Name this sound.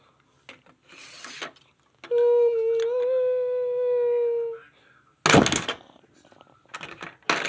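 voice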